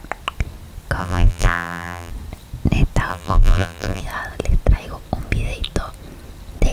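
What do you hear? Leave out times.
A woman whispering close to the microphone, with many short, sharp clicks all through it.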